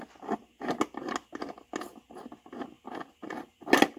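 Door striker bolt being spun out by hand with a T50 Torx bit: short, irregular scraping rasps of the threads and bit turning, about two or three a second, with one sharper click near the end.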